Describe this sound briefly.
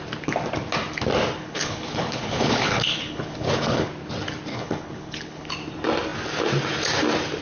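Close-miked chewing with irregular crunches: a mouthful of tortilla chips being bitten and chewed.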